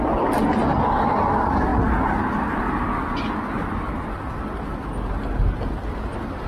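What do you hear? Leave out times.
Street traffic.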